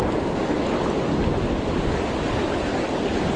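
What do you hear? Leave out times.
Ocean surf washing on the shore, mixed with wind buffeting the microphone, a steady rush of noise.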